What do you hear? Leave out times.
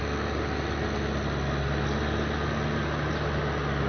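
Kubota M6040SU tractor's four-cylinder diesel engine running under load while pulling a rotary tiller through flooded paddy mud, growing louder as it comes closer.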